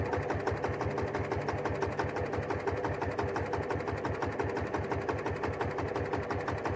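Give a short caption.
Small boat engine running steadily at low revs, with a fast, even pulsing beat.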